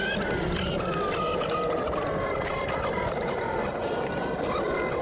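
Redcat Kaiju 1/8-scale brushless RC monster truck running on asphalt: the electric motor's whine drops in pitch over the first second or so, then holds and wavers with the throttle, over the rumble of the tyres on the pavement.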